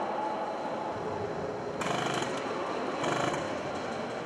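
Airsoft guns firing rapid automatic bursts, two short bursts about two and three seconds in, over a steady background clatter.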